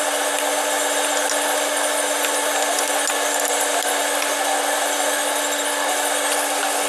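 A handful of sharp metallic clicks as the cam chain and sprocket of an ATV engine's cylinder head are handled, the loudest about two and a half and three and a half seconds in, over a steady hum and hiss.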